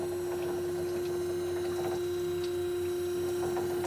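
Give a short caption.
Gear-driven machine running, a steady hum under the splashing of lubricating oil streaming over its gears.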